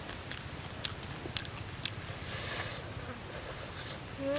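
Eating sounds: sharp mouth clicks and smacks about twice a second while chewing, with a short hiss in between. Near the end a long, steady hummed 'mmm' begins.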